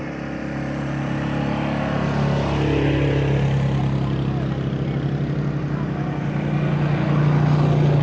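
Quad bike (ATV) engine running at low speed as it rolls toward and past the listener: a steady low engine note that swells about halfway and is loudest near the end.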